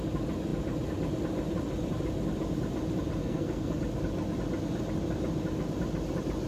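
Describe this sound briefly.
Boat engine running steadily, heard from on board.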